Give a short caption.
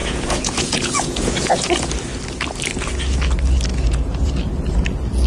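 Newborn puppies whimpering with brief squeaks, among small wet clicks of a mother dog licking them.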